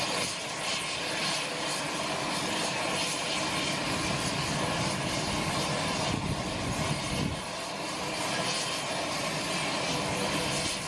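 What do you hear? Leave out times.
Turbines of a parked Lockheed C-130 Hercules cargo aircraft running on the ground: a loud, steady whine over a dense rumble that does not let up.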